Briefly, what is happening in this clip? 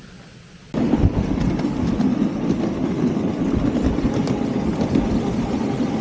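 Ride-on miniature railway train running along the track.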